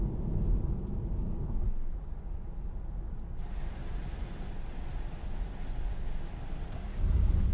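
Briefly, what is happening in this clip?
Cabin sound of a Tesla Model 3 Performance at about 50 mph on wet tarmac.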